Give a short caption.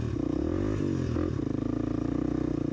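Honda dual-sport motorcycle engine running under way.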